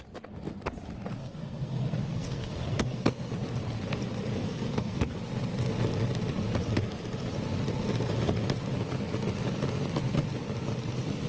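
Electric longboard's wheels rolling over rough pavement: a few sharp clicks at first, then a steady low rumble that builds about a second in.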